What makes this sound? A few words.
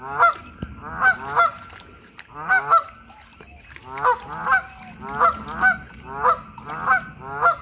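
goose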